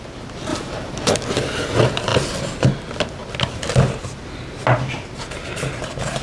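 Cardboard shipping box being cut open with a pocket knife and its taped flaps pulled open. It makes a run of sharp cardboard knocks, scrapes and rustles, starting about half a second in and loudest about three and a half seconds in.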